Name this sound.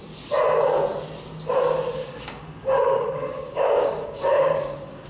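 dog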